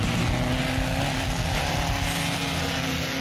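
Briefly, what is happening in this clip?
Dune buggy's engine running at high revs as it spins and slides on loose dirt.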